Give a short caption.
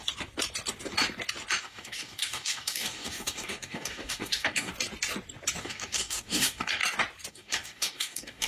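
Close-miked eating sounds: chewing and crackling of food with wet mouth clicks, and now and then chopsticks knocking against dishes.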